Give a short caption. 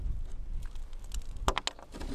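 Cement backer boards being handled and shifted by hand: a few scattered knocks and scrapes at irregular moments over a low, uneven rumble like wind on the microphone.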